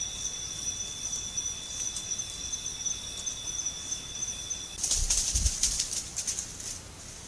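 A faint steady high-pitched whine in two tones, which stops abruptly about four and a half seconds in. It gives way to a louder burst of crackling rustle in dry leaf litter with a soft thump, lasting about a second and a half.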